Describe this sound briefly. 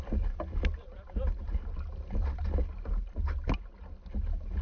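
Outrigger canoe being paddled hard: loud wind rumble on the camera microphone, with irregular splashes and knocks of paddle strokes and water against the hull.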